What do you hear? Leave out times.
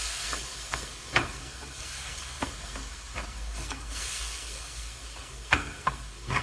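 A spatula clicking and scraping against a frying pan as food is stirred: scattered light clicks.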